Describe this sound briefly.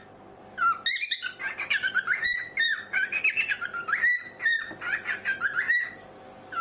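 Cockatiel chattering and warbling.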